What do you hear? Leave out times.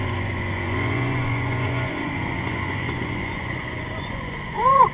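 Dirt bike engine running under way on a muddy trail, its pitch rising and falling again and again with the throttle and gear changes, heard close up from the bike being ridden.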